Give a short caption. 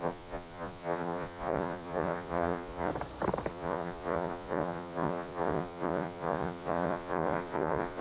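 Horse hoofbeats on open ground.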